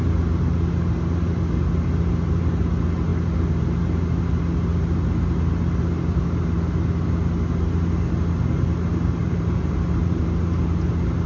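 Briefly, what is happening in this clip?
Steady in-flight cabin drone of a Bombardier Dash 8 Q400 (Q402), whose twin Pratt & Whitney Canada PW150A turboprops give a constant low propeller hum over rushing airflow.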